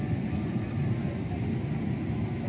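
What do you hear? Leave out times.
Steady low rumble of an airliner's cabin noise, engines and airflow heard from a window seat while descending toward landing.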